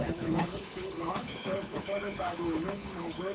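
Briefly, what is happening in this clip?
Steam-hauled passenger train running on the track, heard from the car's open platform: steady rolling noise with wheels clacking over the rail joints. People are talking over it.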